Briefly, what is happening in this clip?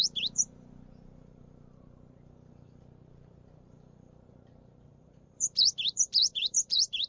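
Cinereous tit (gelatik batu) singing.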